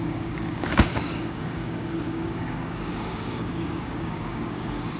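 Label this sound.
breathing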